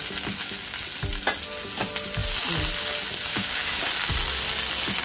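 Onion pieces sizzling in ghee in a non-stick frying pan, stirred with a steel spoon that knocks and scrapes against the pan every so often.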